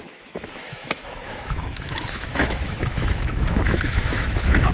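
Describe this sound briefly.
Mountain bike riding on a dirt singletrack, heard from the bike.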